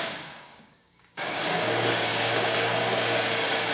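Countertop blender mixing a thick batter of flour, eggs, water and oil. The motor is switched off and winds down over about a second, goes quiet briefly, then starts again sharply and runs steadily.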